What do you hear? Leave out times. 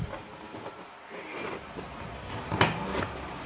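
A cardboard product box being handled and opened, with cardboard sliding and rubbing.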